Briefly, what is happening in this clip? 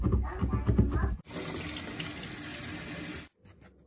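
Kitchen prep sounds in quick cuts.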